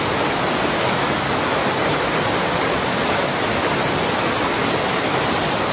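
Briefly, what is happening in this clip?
Waterfall in heavy flow, water pouring over rock in a loud, steady rush.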